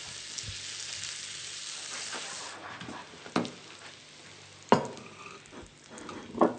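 Butter sizzling in a frying pan around a halved potato. The sizzle cuts off suddenly about two seconds in, followed by a few light, sharp knocks.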